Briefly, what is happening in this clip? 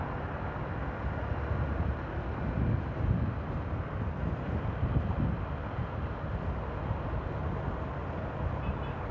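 Motorcycle riding along an expressway: steady engine and road noise under heavy, gusting wind buffeting on the microphone.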